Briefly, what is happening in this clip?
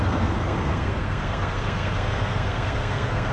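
Semi-truck diesel engine idling with a steady low hum.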